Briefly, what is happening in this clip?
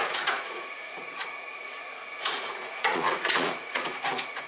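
Hollow plastic knocks and scrapes from a Tesla Model S front-trunk tub being lowered into the car and worked into place, in several irregular bursts.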